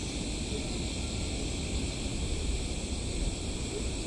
五福橋, 五結鄉利澤村 - Night of farmland
Night of farmland, Traffic Sound, Birds, Frogs
Zoom H6 MS+ Rode NT4